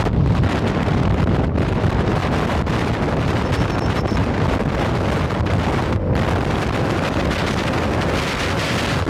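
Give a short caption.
Steady rush of wind buffeting the microphone of an action camera on a motorcycle moving at highway speed.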